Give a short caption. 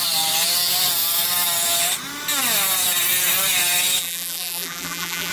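High-speed rotary tool spinning a homemade sandpaper-on-dowel sanding drum.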